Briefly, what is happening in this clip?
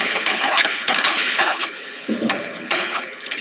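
Thin aluminium channel-letter strip and plastic film being handled at a bending machine: irregular sharp metallic clicks and rattles.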